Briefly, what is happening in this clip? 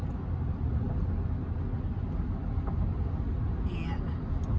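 Steady low road rumble of a car driving at highway speed, heard from inside the cabin: tyre and engine noise with no sudden events.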